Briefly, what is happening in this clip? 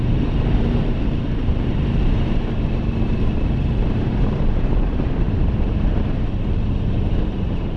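2009 Harley-Davidson Sportster 1200 Low's air-cooled V-twin engine running at a steady road cruise, heard from the saddle.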